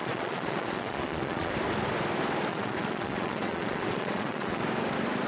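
Shallow river rushing over a rocky bed: a steady, even noise of rapids.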